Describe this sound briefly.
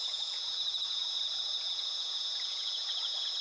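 Dense chorus of autumn insects singing at night: several overlapping high, steady trills.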